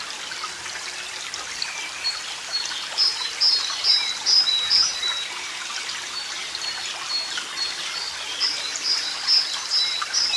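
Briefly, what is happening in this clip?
A steady running-water hiss like a stream.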